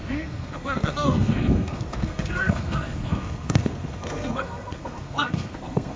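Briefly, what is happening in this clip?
A football being kicked on an artificial-turf pitch: several sharp thuds of foot on ball.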